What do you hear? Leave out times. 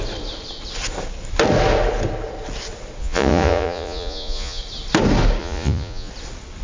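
A large wooden mallet striking timber beams of a hanok frame.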